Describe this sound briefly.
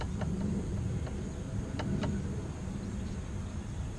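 A few faint clicks and taps of hands working a rubber fuel line off a Johnson 150 HP outboard, which is not running, over a low steady background hum.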